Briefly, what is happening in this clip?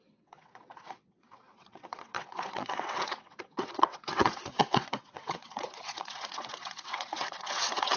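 A trading-card box being torn open and its foil card packs handled and ripped open: crinkling and tearing of wrapper and cardboard.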